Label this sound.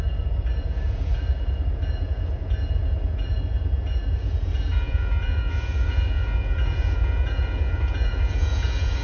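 train horn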